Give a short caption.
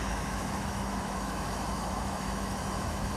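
Mini excavator's diesel engine running steadily with an even hum while the arm and bucket dig.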